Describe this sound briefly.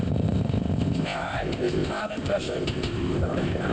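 Dirt bike engine idling steadily.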